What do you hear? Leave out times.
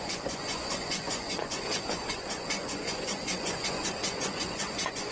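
Steam-hauled train running steadily uphill, its wheels clicking rhythmically over the rail joints beneath a continuous running rumble.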